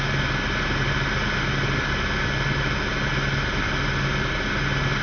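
Helicopter in cruise flight heard from inside the cabin: a steady drone of engine and rotor with a thin, steady high whine over it.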